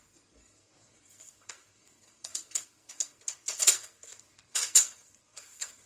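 An irregular run of short sharp clicks and knocks, starting about two and a half seconds in, with the two loudest knocks about a second apart near the end.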